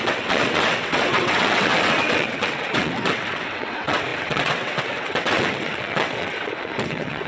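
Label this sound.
firecrackers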